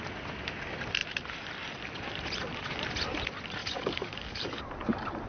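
Topwater propeller lure being retrieved across a lake: irregular small clicks and splashy ticks over a steady hiss of wind and water.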